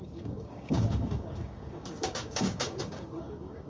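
Idling city bus at a stop while a passenger boards: a heavy thump about a second in, then a quick run of clicks and knocks, over a low steady rumble and faint voices.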